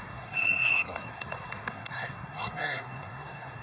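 A referee's whistle blown once, a short trilled blast about half a second in. Scattered shouting voices of players and spectators follow, with a few sharp clicks.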